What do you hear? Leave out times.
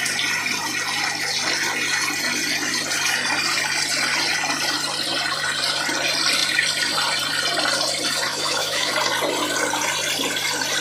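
Nutrient solution pouring steadily from a PVC return pipe into a plastic hydroponic reservoir tank, splashing on the water surface, with a low steady hum underneath.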